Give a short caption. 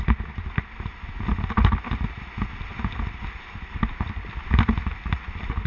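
Mountain bike descending a rough dirt track at speed: tyres rolling over dirt and stones, with the bike rattling and knocking over the bumps and wind rushing on the microphone.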